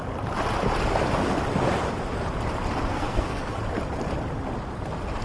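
Boston Whaler Dauntless 180 running at speed through chop on its Mercury 150 outboard: a low engine drone under the hiss and wash of spray off the hull. The spray swells louder about half a second in. Wind buffets the microphone.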